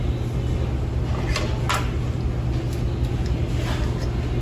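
Steady low machine hum in the room, with a few short clinks of cutlery against a plate, the sharpest about two seconds in.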